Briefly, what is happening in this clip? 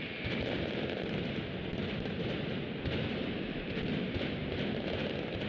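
Valencian mascletà: a dense, unbroken barrage of firecracker bangs.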